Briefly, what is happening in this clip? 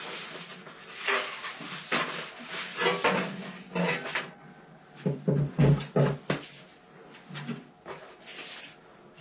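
Scattered small knocks and rustles of handling noise.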